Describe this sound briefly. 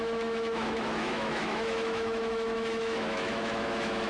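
CB radio receiver tuned to 27.025 MHz AM picking up static and the carriers of several overlapping stations, which beat into steady heterodyne whistles.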